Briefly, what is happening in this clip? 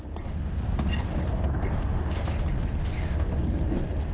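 Alishan Forest Railway narrow-gauge train running: a steady low rumble from the wheels and running gear with scattered clicks.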